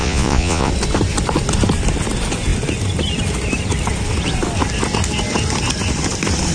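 Footfalls of a group of runners passing on a dirt and grass track, many irregular quick thuds over a low steady rumble.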